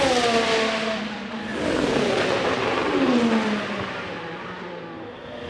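Formula 1 cars' 1.6-litre turbocharged V6 hybrid engines passing close by at speed, the pitch falling as each goes past: one at the start, a second about two seconds in, and a third arriving near the end.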